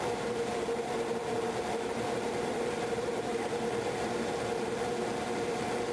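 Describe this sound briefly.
Cable car winding machinery running: electric drive motors turning the large sheave wheels that haul the cable, a loud, steady mechanical hum with a clear mid-pitched tone.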